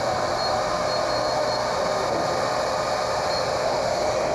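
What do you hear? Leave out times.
Steady hum and hiss of an idling engine.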